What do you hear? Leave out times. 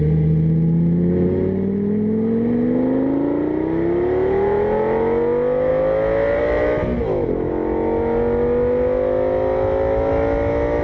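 Lamborghini Gallardo Spyder's V10 engine accelerating up through the gears.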